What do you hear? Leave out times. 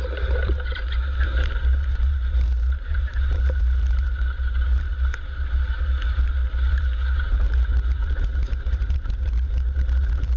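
Mountain bike riding fast down a wet gravel track, heard through a handlebar-mounted GoPro Hero3: a steady low wind rumble on the camera, with tyre noise and scattered rattles and clicks from the bike.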